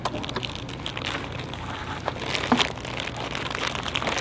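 Plastic packaging bag crinkling as it is handled and pulled open by hand, in scattered irregular crackles.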